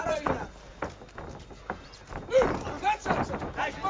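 Shouting from ringside during a kickboxing bout: short calls that rise and fall in pitch, about half a second in and again near three seconds, over a steady arena background, with a few sharp knocks.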